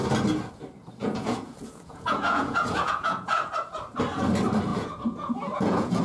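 Chickens clucking, with scraping and knocking as a scoop shovels out the bedding litter on the coop floor.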